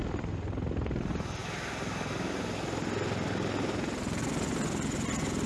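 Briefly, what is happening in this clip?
MV-22 Osprey tiltrotor's proprotors and turboshaft engines running as it lands.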